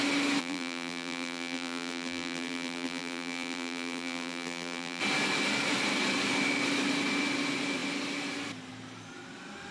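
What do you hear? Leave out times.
Robot vacuum cleaners running with a steady motor and fan hum.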